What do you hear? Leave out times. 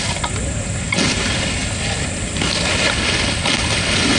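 A small spade chopping into grassy soil to dig out a comfrey plant's roots: irregular crunching cuts with rustling of grass and leaves in between.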